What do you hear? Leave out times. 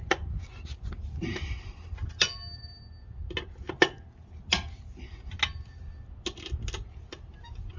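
Steel four-way lug wrench clicking and knocking on the lug nuts of a tractor's rear wheel as they are loosened.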